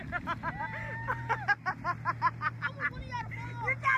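Voices laughing and shouting in quick repeated bursts over the steady low drone of a motorboat engine.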